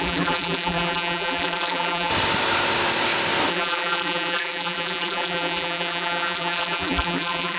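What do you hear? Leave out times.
Machine tools in a bearing factory running steadily: an even noise with several steady whines.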